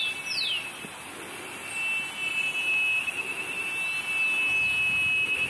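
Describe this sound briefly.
Wild birds calling.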